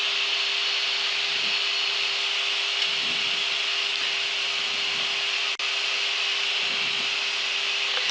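Steady cockpit noise of a Gulfstream G-IV jet in flight on approach: an even rushing hiss of air with a faint steady hum underneath, dropping out for an instant once past the middle.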